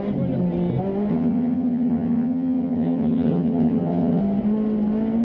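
Citroën Saxo rally car's engine running hard at high revs, heard from inside the cabin. The revs dip briefly about half a second in, then climb and hold.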